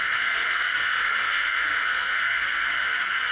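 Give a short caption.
Steady rushing wind and road noise on a camera mounted on a moving motorcycle, with the engine only faintly heard underneath.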